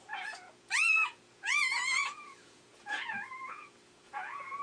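Newborn poodle puppy crying as it is handled: about five short, high-pitched squeals that rise and fall in pitch, the loudest about a second in.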